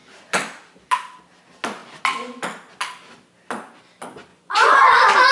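Table tennis rally: the ping-pong ball clicks off the paddles and the table, about two hits a second. Near the end comes a loud yell lasting about a second.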